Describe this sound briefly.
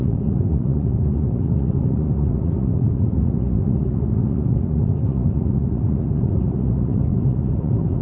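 Steady low drone of a jet airliner's cabin in flight: engine and airflow noise heard from a window seat, with a few faint clicks.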